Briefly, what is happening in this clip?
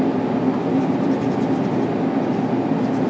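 Steady low background hum.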